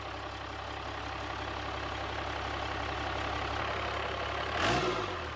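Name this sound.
diesel engine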